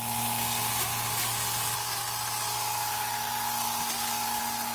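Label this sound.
chainsaw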